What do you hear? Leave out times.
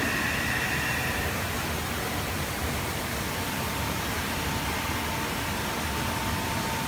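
Citizen K16 Swiss-type sliding headstock automatic lathe running: a steady machine hum.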